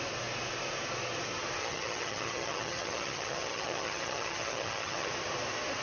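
A steady, even rushing noise with no distinct clicks or events.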